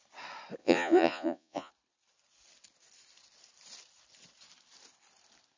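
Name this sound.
goat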